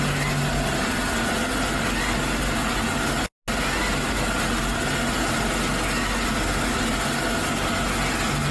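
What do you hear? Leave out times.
Robot vacuum cleaner running with a steady whir.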